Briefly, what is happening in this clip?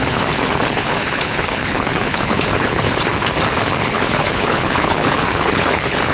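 Heavy cloudburst rain pouring onto a flooded street, the drops splashing on standing water in a dense, steady hiss.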